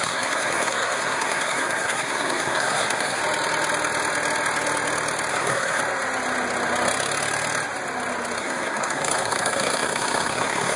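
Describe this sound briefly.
YuMZ-6 tractor's four-cylinder D-65 diesel engine running under load as the four-wheel-drive tractor climbs a muddy slope, its engine speed rising and dipping a few times.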